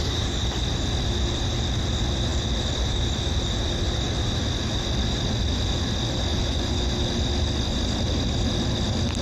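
Crickets chirping in a steady, faint, high-pitched trill that never lets up, with one soft click near the end.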